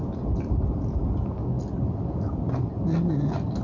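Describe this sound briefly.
A person chewing a mouthful of chicken biryani close to the microphone.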